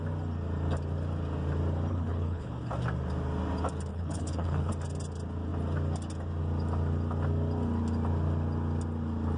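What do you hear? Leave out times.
Engine of a vintage Ford F100 race truck, heard from inside the cab while driving fast on a dirt track.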